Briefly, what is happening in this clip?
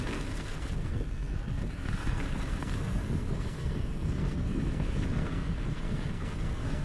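Wind buffeting the microphone of a camera mounted on a mountain biker as the bike speeds down a dirt trail, a loud, steady low rumble, with tyre noise on the loose dirt and light rattles from the bike.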